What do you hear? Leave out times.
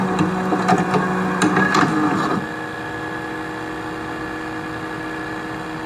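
Video tape machine mechanism.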